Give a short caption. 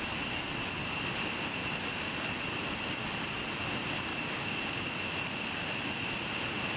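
Whitewater rapids rushing over boulders: a loud, steady roar, with a thin, steady high-pitched tone over it.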